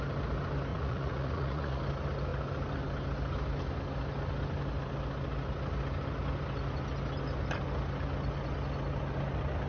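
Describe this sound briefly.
Heavy truck diesel engine idling steadily: a constant low drone with an even hum over it.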